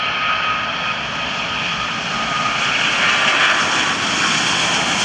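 Airbus A380's four Rolls-Royce Trent 900 turbofans at takeoff thrust: a steady jet engine noise that grows a little louder about three seconds in.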